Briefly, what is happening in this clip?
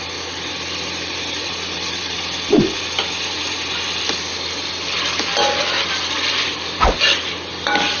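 Chicken pieces sizzling in oil in a metal wok, stirred with a perforated metal spoon that scrapes the pan and knocks sharply against it a few times.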